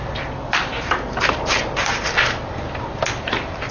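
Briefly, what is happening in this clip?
Ping-pong rally: the ball knocking off paddles, the tabletop and the concrete ground, a string of sharp, irregular clicks, some in quick pairs.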